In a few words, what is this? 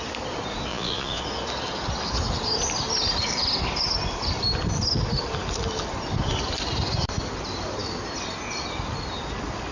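birds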